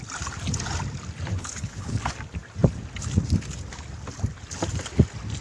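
Wind rumbling on the microphone, with a few short sharp clicks and knocks, most of them in the second half, as hands fasten wires to a car battery's terminals.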